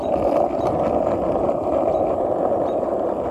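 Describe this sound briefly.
Walmart skateboard with plastic trucks and new bearings rolling down an asphalt path: a steady rolling rumble of the wheels on the rough pavement, with a few low thumps along the way.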